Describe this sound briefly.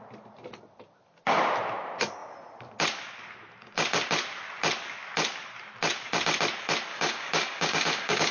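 Hand-cranked Gatling-style gun built from two Ruger 10/22 .22 rifles firing.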